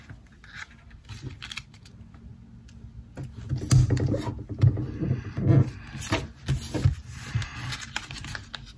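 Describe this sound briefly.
Origami paper being folded and creased by hand against a tabletop: irregular crinkles, rustles and small taps, coming in clusters with quieter gaps between.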